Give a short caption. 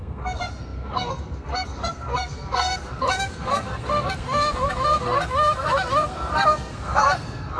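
A flock of geese honking, many calls overlapping.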